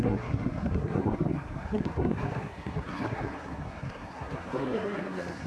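Wind buffeting the microphone on a small dinghy crossing open water, loudest in the first second. A voice starts briefly near the end.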